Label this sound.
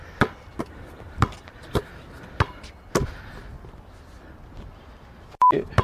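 basketball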